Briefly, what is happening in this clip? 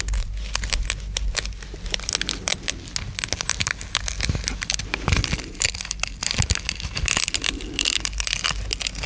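Shards of broken glass handled and rubbed between the fingers close to the microphones: a dense, irregular run of small sharp clicks and scratchy crackles.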